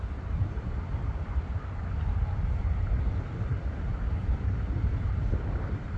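Low, steady rumble of a distant approaching locomotive, mixed with wind buffeting the microphone.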